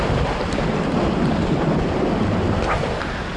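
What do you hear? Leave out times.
Sea waves washing over the rocks of a jetty, swelling and easing, with wind blowing across the microphone.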